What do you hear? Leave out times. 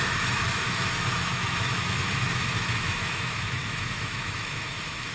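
Kawasaki ER-6n's parallel-twin engine running steadily as the motorcycle rides along, a low drone mixed with wind rushing over the camera.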